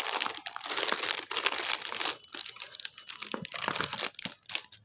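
A clear plastic sleeve crinkling and rustling in irregular handfuls as crochet hooks are pulled and shaken out of it. The crinkling stops abruptly near the end.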